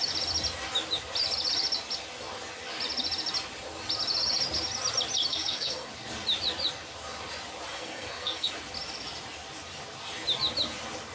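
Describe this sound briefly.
Young chicks peeping.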